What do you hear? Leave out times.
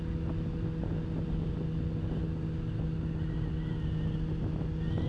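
Motorcycle engine running at a steady cruising speed: an even, unchanging engine note over the rumble of wind and road noise.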